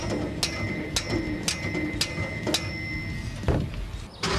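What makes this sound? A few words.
car exhaust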